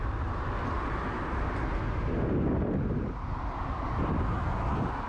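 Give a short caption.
Road traffic.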